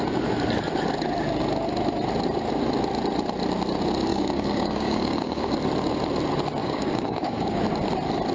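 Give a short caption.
Racing go-kart's motor recorded from on board, running hard without a break, its pitch rising and falling over and over as the kart speeds up and slows through the corners, over a constant rough rumble.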